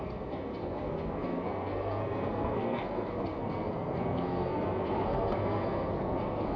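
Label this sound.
train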